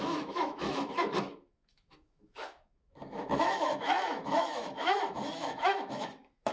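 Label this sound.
bow saw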